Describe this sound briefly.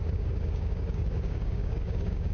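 Steady low drone of a ship's engines, running at constant speed, with a fainter steady hum above it.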